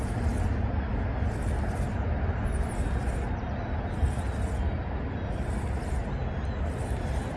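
Wind rumbling on the microphone, with a faint high hiss that swells about once a second and a brief high chirp about two and a half seconds in.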